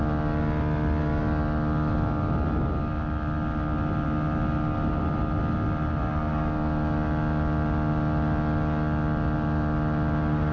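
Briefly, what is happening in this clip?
Yamaha MT-125's single-cylinder four-stroke engine held at steady high revs at full throttle.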